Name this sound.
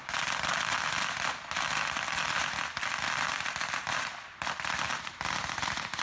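firecrackers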